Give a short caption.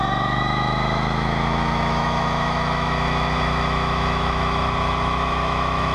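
Yamaha TDM 850 parallel-twin engine under way.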